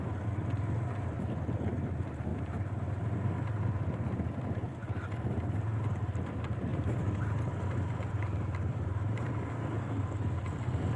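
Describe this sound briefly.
Motorcycle engine running steadily while being ridden, a constant low hum under road and wind noise.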